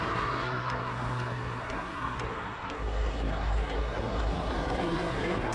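Steady low rumble of a motor vehicle running, growing heavier about three seconds in.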